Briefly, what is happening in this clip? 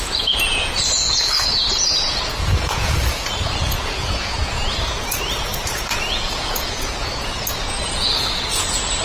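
Birds chirping on and off over steady outdoor background noise.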